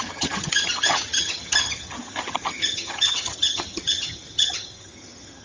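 Footsteps crunching on dry, stony ground and brittle plant litter, about two to three crackly steps a second, fading out about four and a half seconds in.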